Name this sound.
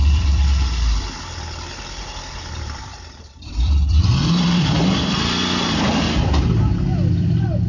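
pickup truck engine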